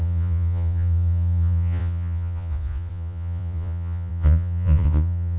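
A gooseneck kettle's thin stream of water pours into a paper-filtered Hario Switch coffee dripper over a steady low hum. The pour ends, and a few light knocks come about four and a half to five seconds in as the kettle is handled.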